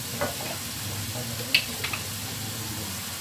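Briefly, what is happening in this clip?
Onions, paneer cubes and capsicum cubes faintly sizzling in a frying pan, with a spatula stirring and scraping against the pan in short knocks now and then.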